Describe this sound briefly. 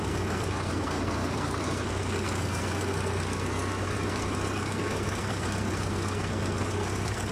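Ursus tractor's diesel engine running at a steady speed while driving, heard close up from the driver's seat.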